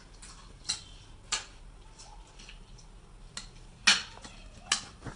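Metal spoon stirring a chaat mix of boiled vegetables and sprouts in a plastic bowl: a handful of separate clicks and scrapes as the spoon knocks the bowl, the sharpest about four seconds in.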